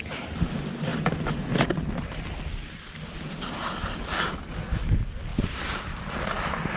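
Skis hissing through deep powder snow, with wind buffeting the camera's microphone; the rushing noise swells and fades unevenly as the skier turns.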